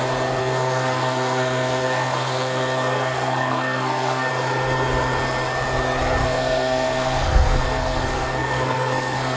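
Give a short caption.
Leaf blower running steadily, blowing grass clippings off concrete.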